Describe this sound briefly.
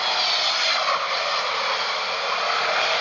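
Mitsubishi Pajero 4x4's engine running hard under load as the tyres churn through deep snow, a steady engine note over the hiss of tyres and snow.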